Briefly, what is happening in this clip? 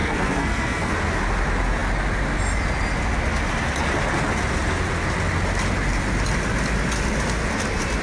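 A tram running past over steady street traffic noise.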